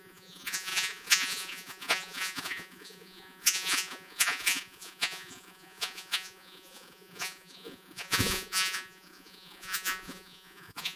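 Eurasian blackbird bathing in a shallow plastic tub of water, splashing and flicking its wings in short bursts every second or so, then falling still near the end.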